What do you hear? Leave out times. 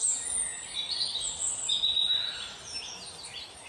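Several small woodland birds calling and singing, with short high chirps and twitters overlapping in bursts.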